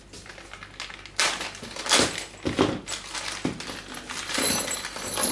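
A small plastic bag of metal furniture screws crinkling as it is opened, then the screws jingling and clinking together as they are handled and tipped out, with a few bright metallic clinks near the end.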